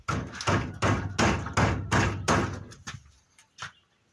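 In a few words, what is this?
wooden stall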